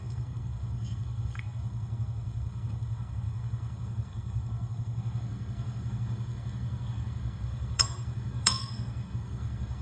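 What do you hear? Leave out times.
Metal spoon stirring flowers in water in a glass.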